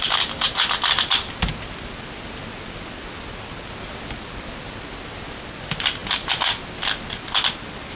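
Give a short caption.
Valk 3x3 speedcube being turned fast in a speedsolve.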